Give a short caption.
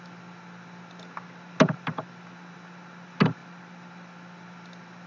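Several scattered clicks of a computer mouse and keyboard.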